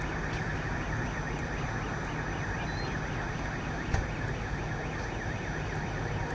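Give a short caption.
A burning pickup truck, a steady rushing roar over the low rumble of idling fire engines.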